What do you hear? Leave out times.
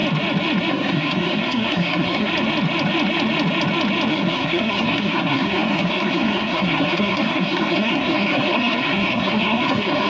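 Massey Ferguson 35 tractor engine being turned over by its starter motor in a long, unbroken cold-start attempt, a steady fast mechanical beat without the engine catching.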